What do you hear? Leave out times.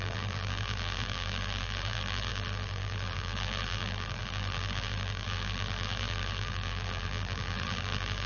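Single-engine light aircraft's piston engine and propeller droning steadily in cruise flight, heard from a camera mounted outside under the fuselage, with a rush of passing air over the low drone.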